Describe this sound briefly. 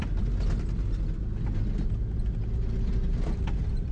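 UAZ Bukhanka van running at road speed, heard from inside the cab: a steady low engine and road drone.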